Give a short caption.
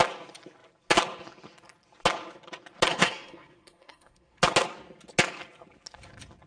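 Gunfire.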